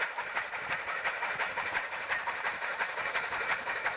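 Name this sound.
steam locomotive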